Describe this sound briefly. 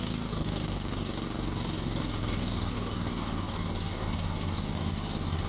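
Toro Wheel Horse 267H ride-on mower engine running through its newly fitted exhaust system.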